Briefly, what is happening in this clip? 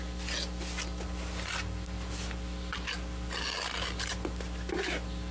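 Steel trowel scraping wet mortar onto the edge of a brick ('buttering' it): a series of short rasping strokes.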